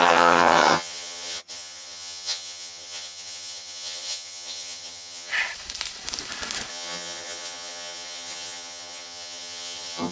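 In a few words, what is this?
griddle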